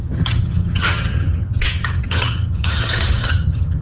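Light handling noises of tools at a workbench: a few scattered sharp clicks and knocks, the loudest a little under two seconds in, and some rustling near the end, over a faint steady hum.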